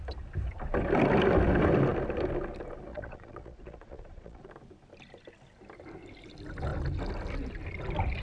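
Water sloshing and bubbling in a plastic wheelie bin as a person's head is plunged into it, heard from under the water. It is loudest about one and a half seconds in, eases off through the middle, and churns up again near the end.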